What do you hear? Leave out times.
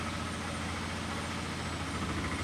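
Engine hum and road noise heard from inside a vehicle driving through town traffic.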